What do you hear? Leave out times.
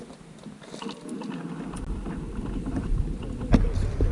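Wind buffeting the camera microphone.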